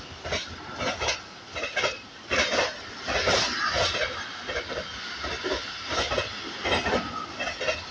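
Intermodal freight train of container and tank wagons rolling past close by, its wheels clattering in irregular metallic clicks and clanks over a steady rumble. A higher, wavering squeal comes in near the end.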